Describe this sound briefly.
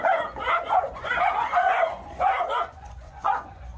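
A dog barking rapidly over and over in short high yaps.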